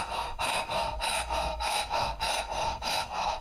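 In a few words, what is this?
breathing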